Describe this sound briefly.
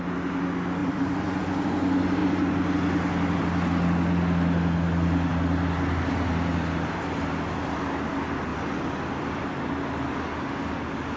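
The Rolls-Royce RB211 turbofans of a Boeing 747-400F freighter run after landing.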